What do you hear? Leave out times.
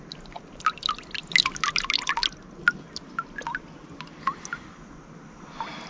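Water dripping and trickling.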